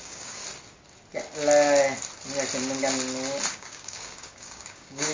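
Clear plastic packaging crinkling as a set of toy Dragon Balls is handled, with a man's voice making drawn-out wordless sounds from about a second in.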